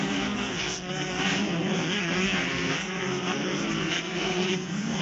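Motocross bike engines buzzing at a distance, several overlapping, their pitch wavering up and down as the riders work the throttle around the track.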